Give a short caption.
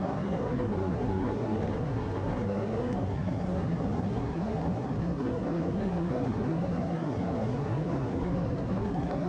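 2015 Subaru WRX's turbocharged 2.0-litre flat-four heard from inside the cabin over road and tyre noise, accelerating.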